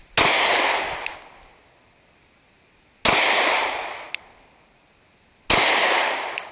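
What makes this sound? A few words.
pistol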